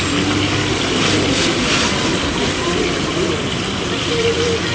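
Steady rush of running water, with faint voices in the background.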